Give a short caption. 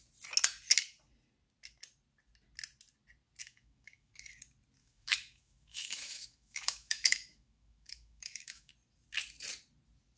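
Peeled garlic cloves dropped one at a time into a glass measuring cup, each landing as a short, sharp clink and rattle against the glass, about a dozen in all.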